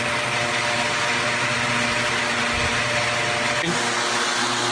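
Electric fan running steadily, a constant whir with a low hum, making artificial wind.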